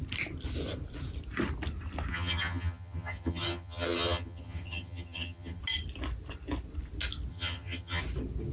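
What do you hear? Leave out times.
Close-miked chewing and mouth sounds of a person eating rice with pork curry by hand, with many small wet clicks and smacks.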